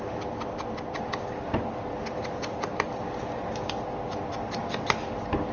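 Sponge dauber dabbing ink onto the edges of a small piece of cardstock: faint, quick, irregular taps, a few a second, over a low steady hum.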